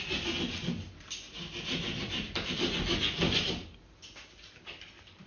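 Rasping, scraping strokes of a hand tool working wood, in uneven strokes for about four seconds, then quieter.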